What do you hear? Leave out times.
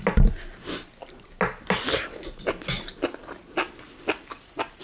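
Close-miked eating at a table.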